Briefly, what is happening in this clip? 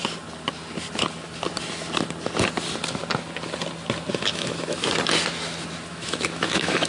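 Handling noise of a phone held against bedding: irregular clicks, crackles and rustling of fabric as it is moved about, with a steady low hum underneath.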